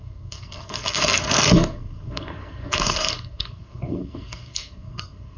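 Plastic snack wrapper crinkling and rustling in two bursts, the first ending in a sharp thump, then a soft bite into a glazed blueberry donut a little after the middle.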